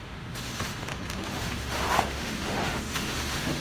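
Plastic bubble wrap rustling and crinkling as a ring light is pulled out of it, with a louder crackle about two seconds in.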